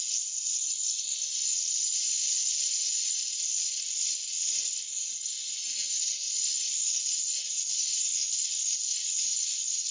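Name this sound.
gas torch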